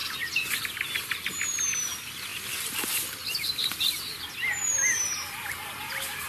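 Birds singing in a spring dawn chorus: many small birds chirping, with a thin high whistle falling in pitch repeated about every two and a half seconds.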